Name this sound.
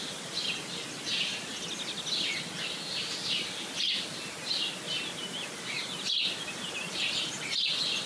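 bird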